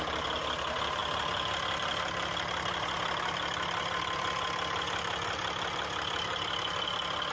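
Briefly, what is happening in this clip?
Heavy-duty diesel engine of a Peterbilt 389 truck idling steadily, heard close up at the open engine bay, with a faint steady whine over the engine's running.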